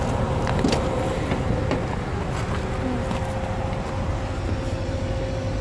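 2008 Hummer H2's 6.2-litre V8 idling: a steady low rumble with a faint constant whine over it, and a couple of light clicks about one and two seconds in.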